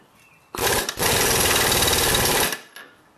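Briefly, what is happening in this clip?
Impact wrench hammering on the flywheel nut of a Briggs & Stratton 6 HP engine, spinning the crankshaft for a compression test. It runs in two short bursts.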